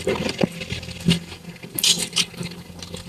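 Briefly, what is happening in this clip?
Mouth sounds of a person chewing chewy stir-fried snake and rice, with light chopstick clicks against a porcelain bowl.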